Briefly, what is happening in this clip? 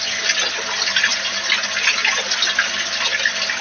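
Water pouring from a pipe into a small tarpaulin fish pond, splashing steadily onto a churning surface crowded with tilapia, with a faint steady hum underneath.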